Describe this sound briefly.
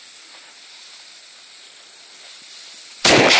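Mini black powder cannon's fuse hissing faintly as it burns down.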